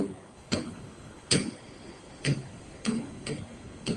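Six faint, irregularly spaced taps of a hand on the screen of an interactive display board.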